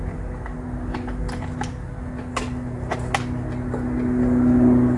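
Light, irregular clicks and taps of hands handling the plastic housing of a stopped Stihl MS170 chainsaw, about eight sharp clicks spread unevenly, over a steady low hum.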